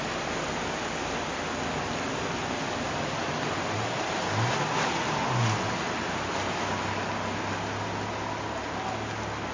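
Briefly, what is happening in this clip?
Steady rush of water as vehicles plough through a flooded street, their tyres throwing up bow waves.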